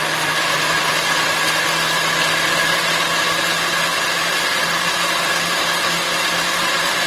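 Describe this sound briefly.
Moulinex smoothie blender running steadily at full speed, puréeing chunks of tomato and pepper into a smooth liquid.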